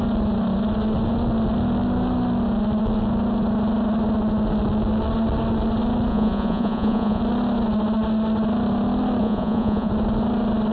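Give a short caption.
Quadcopter's electric motors and propellers buzzing, picked up close by its onboard camera: a loud, steady hum whose pitch wavers slightly up and down as it flies.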